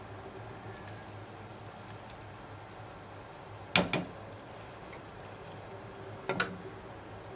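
Curry simmering in a pot over a steady low hum, with a spatula knocking sharply against the pot about halfway through, then a glass pot lid clinking twice as it is set on near the end.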